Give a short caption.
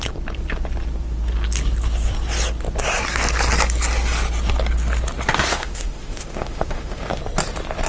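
Close-miked eating: biting into and chewing a soft cream-filled crepe roll studded with chocolate cookie crumbs, wet mouth sounds with many small sharp crunches and clicks.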